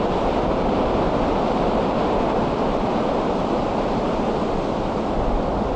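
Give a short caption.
Pacific surf breaking on a sandy beach: a steady, unbroken wash of waves with no single crash standing out, and wind rumbling on the microphone.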